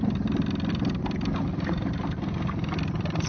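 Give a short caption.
A small boat's engine running steadily while the boat is under way.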